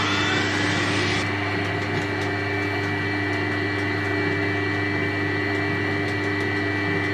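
Colchester Chipmaster lathe running with its chuck spinning and coolant flowing: a steady mechanical hum and whine. The whine rises in pitch and levels off about a second in.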